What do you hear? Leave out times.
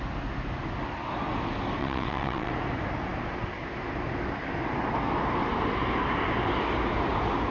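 EMD G-16 diesel-electric shunting locomotive's two-stroke V16 diesel engine working as it moves a string of freight wagons.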